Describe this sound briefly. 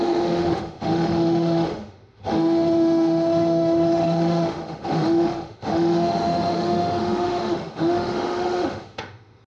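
Handheld immersion blender puréeing cooked lentil soup in a pot: a steady motor hum, switched off and on again several times with short pauses.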